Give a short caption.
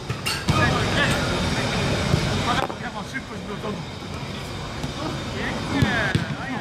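A football being kicked on artificial turf: a handful of sharp thuds at irregular intervals, with players' shouts.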